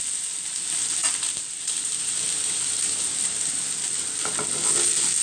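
Crushed boiled potatoes and sliced red onion sizzling in oil in a frying pan, a steady frying hiss. A few light clicks come through it, one right at the start and several near the end.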